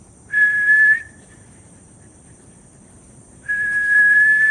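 A person whistling two long, steady notes at the same high pitch, the second longer than the first, each lifting slightly at its end. Crickets keep up a faint high trill behind.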